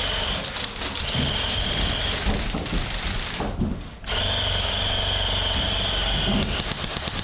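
Airsoft electric light machine gun firing full-auto in long bursts, its motor and gearbox whirring with rapid clicking as it cycles; a brief pause about three and a half seconds in, then another long burst.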